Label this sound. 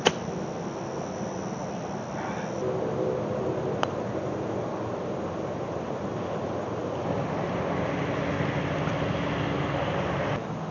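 golf club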